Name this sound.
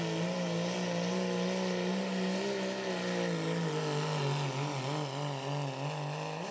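diesel truck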